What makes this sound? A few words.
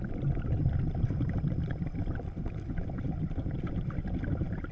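scuba regulator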